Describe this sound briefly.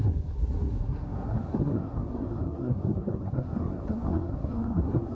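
Wind buffeting a microphone.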